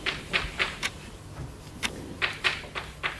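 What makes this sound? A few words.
clicks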